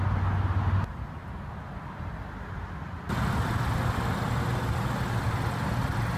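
Steady low hum of vehicle engines and road traffic outdoors. The sound drops away abruptly about half a second in and returns a couple of seconds later at edit cuts.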